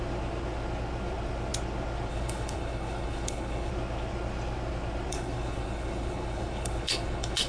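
Winch relay clicking twice, two sharp clicks about half a second apart near the end, as the wireless remote switches it in and then out, a sign that the replacement wireless receiver module works in both directions. A few faint ticks come earlier, over a steady low hum.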